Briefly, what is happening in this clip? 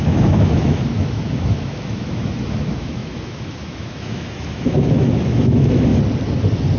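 Steady rain falling on pavement and lawn, with thunder rumbling in low swells.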